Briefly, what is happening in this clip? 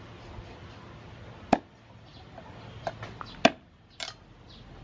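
Meat cleaver chopping a raw pork leg into pieces on a round wooden chopping block.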